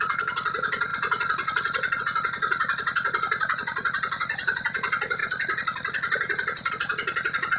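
Small stationary diesel engine running steadily with a fast, even beat, driving an irrigation water pump by a V-belt, with a steady high whine over it.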